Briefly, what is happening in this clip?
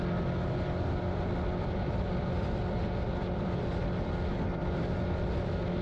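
Yamaha Ténéré 700's 689 cc parallel-twin engine running at a steady highway cruise, under heavy wind and road noise on the helmet-mounted camera microphone.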